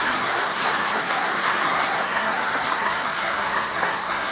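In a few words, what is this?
applause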